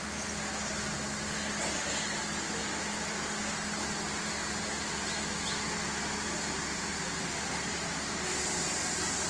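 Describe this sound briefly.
Steady drone of a standing Thai passenger train's diesel engine idling, with a constant low hum and no change in pace, and voices on the platform mixed in.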